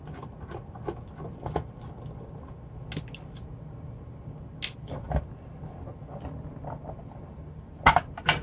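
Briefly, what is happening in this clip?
Small screwdriver turning out screws from an aluminium amplifier case: scattered light metallic clicks and ticks.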